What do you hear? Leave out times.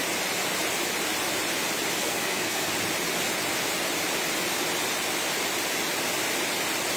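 Rain falling steadily: a loud, even rush of noise that does not let up.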